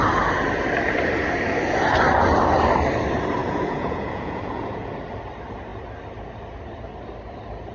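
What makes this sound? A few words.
vehicle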